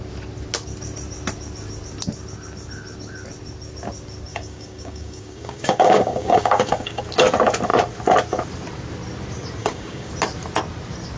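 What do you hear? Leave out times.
Hands handling and fitting a plastic motorcycle airbox: scattered light clicks and knocks.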